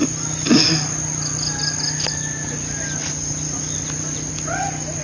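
A steady, high-pitched insect drone over a low steady hum. A short low sound comes about a second in, a quick run of about five high chirps follows just before two seconds, and a sharp click comes a little after two seconds.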